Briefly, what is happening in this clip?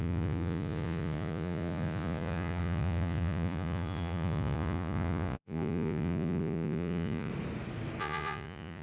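Buses sounding multi-tone Basuri 'telolet' horns, held tones stepping up and down in pitch like a tune, over bus engine and traffic noise.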